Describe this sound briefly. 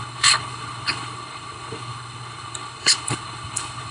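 Computer mouse button clicking: about eight short separate clicks.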